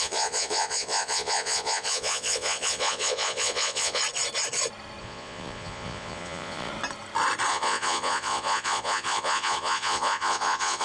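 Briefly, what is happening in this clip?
A hand file rasping back and forth over a rusty iron sickle blade to clear the rust, in quick even strokes.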